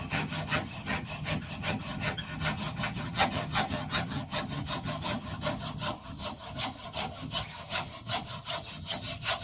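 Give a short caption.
Hand saw cutting a small piece of wood with quick, even back-and-forth strokes.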